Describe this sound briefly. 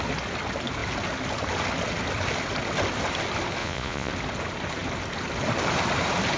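Creek water pouring over a concrete weir, a steady rushing.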